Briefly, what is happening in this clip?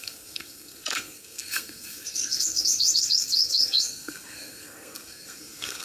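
A bird chirping.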